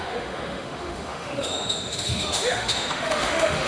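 Basketball game sounds on a hardwood court: a ball bouncing, then from about one and a half seconds in, repeated high squeaks of sneakers as players run, in an echoing gym.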